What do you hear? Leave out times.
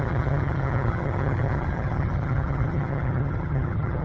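Steady rumble of semi-truck diesel engines running amid road traffic noise.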